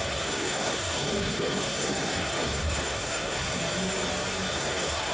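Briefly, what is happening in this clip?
Steady whooshing background noise, like a fan or air conditioner.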